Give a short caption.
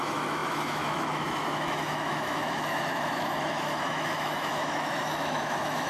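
T-45 Goshawk jet trainer's Rolls-Royce Adour turbofan running on the ground: a steady high-pitched turbine whine over a rushing jet noise.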